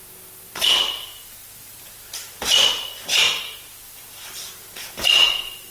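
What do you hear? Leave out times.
Sharp cracks of a taekwondo dobok (uniform) snapping with the strikes and blocks of the Do-San pattern: five in all, irregularly spaced.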